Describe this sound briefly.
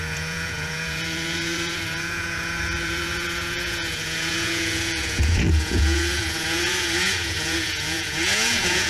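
Snowmobile engine running close by, its pitch wavering up and down with the throttle.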